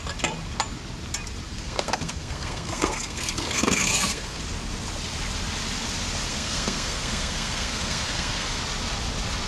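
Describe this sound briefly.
Steady wind-and-rain noise with water washing over a flooded street, and scattered scrapes and clicks as debris is cleared from a storm drain grate.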